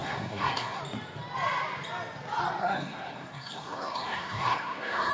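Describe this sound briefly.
Basketball dribbled on a hardwood gym floor, the bounces echoing, with players and spectators calling out throughout.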